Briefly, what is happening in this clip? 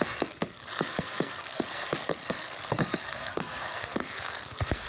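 Aerial fireworks display: dozens of sharp bangs from bursting shells, coming at an uneven pace, over a continuous noisy crackle.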